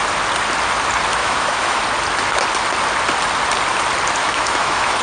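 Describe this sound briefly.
Steady rain pattering on a tarp shelter overhead.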